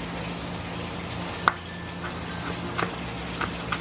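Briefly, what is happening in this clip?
Chef's knife chopping leek and ginger on a wooden cutting board: irregular knocks of the blade on the board, two much louder than the rest, over a steady low hum.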